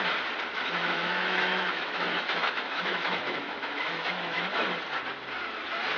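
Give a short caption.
Rally car engine and gravel noise heard from inside the cabin at speed, the engine note stepping up and down in pitch through gear changes.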